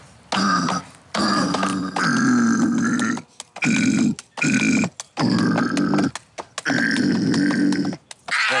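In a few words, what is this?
human voice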